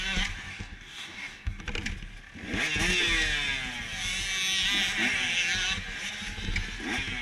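Several motocross bikes revving at the starting gate before the start, their engine pitches rising and falling over one another. The revving gets louder about two and a half seconds in.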